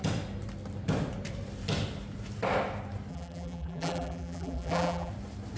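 Repeated chopping or knocking blows, six in all at a little under one a second, each sharp with a short ring, the loudest about two and a half seconds in.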